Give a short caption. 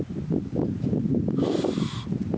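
Wind buffeting the microphone in loud, uneven low gusts that rise and fall, with a few brief higher rustles.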